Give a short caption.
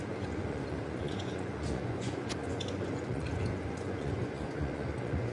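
Dog eating wet buttermilk rice from a hand, with scattered wet smacking and licking clicks over a steady low hum.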